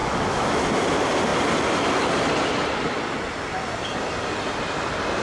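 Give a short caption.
A train passing.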